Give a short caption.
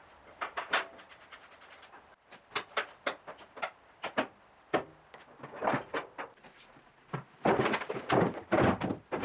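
Workshop handling noises: scattered knocks and clunks of the dust extractor's parts and wooden pieces being moved.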